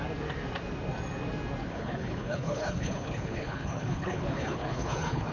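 Street ambience: steady road traffic with vehicle engines running and indistinct voices in the background.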